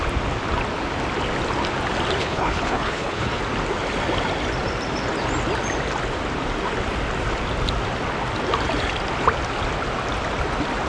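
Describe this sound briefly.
River water running steadily over its bed, an even rushing noise.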